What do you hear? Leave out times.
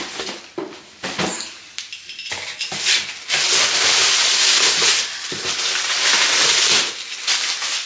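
Packaging being handled while a cardboard shipping box is unpacked: clear plastic bags and paper wrapping crinkling and rustling, with frequent knocks and clinks of the items inside.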